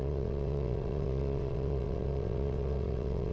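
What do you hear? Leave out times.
Small tiller-steered boat motor running steadily at cruising speed, pushing the boat along.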